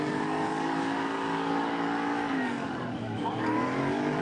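Off-road race truck's engine revving hard and held at high revs as it drives through loose dirt. The revs drop about two and a half seconds in, then climb again about a second later.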